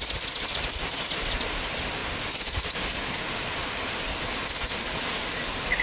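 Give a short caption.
Black-winged flycatcher-shrike (jingjing batu) calling.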